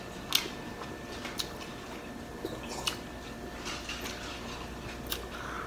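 A person chewing a mouthful of a soft chicken wrap with the mouth closed: quiet wet smacks and clicks about once a second.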